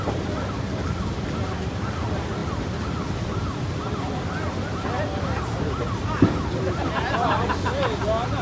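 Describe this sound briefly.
Steady rushing noise of a large building fire burning, with distant shouting voices.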